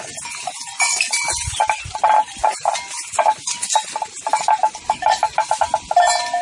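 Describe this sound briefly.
Livestock bell clanking irregularly as the animal wearing it moves and feeds.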